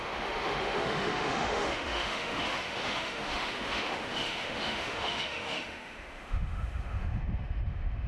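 CrossCountry Voyager diesel multiple unit passing through the station at speed: a loud rush of engine and wheel noise with a quick run of wheel clicks, about three a second, over rail joints, cutting off about five and a half seconds in. A jagged low rumble of wind buffeting the microphone follows in its wake.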